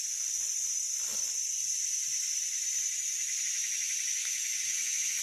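Steady, high-pitched chorus of forest insects buzzing without a break.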